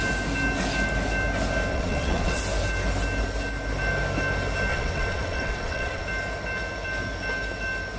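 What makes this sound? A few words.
freight train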